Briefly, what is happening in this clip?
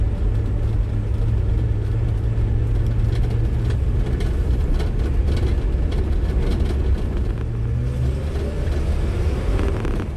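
Vauxhall PC Cresta's 3.3-litre straight-six engine starting.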